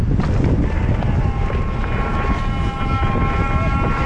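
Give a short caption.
Heavy wind buffeting the microphone throughout.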